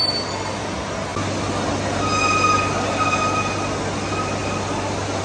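Large engine lathe turning a heavy steel roller under cut, a steady machine noise with a low hum. From about two seconds in, a high squeal comes and goes several times as the tool cuts the metal.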